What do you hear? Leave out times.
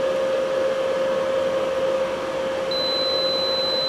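A steady mechanical hum with one strong steady pitch.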